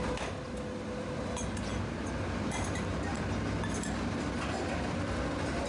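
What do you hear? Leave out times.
Workshop machinery running with a steady low hum, and light metallic clinks as steel oil filter housings are handled at a press.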